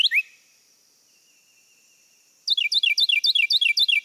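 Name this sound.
bird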